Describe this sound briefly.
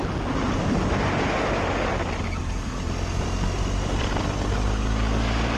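BMW GS adventure motorcycle's engine running at road speed under heavy wind rush on the microphone.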